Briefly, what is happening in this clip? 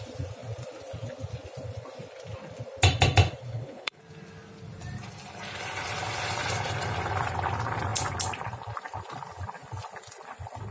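Water being poured from a kettle into a stainless steel pot of diced vegetables.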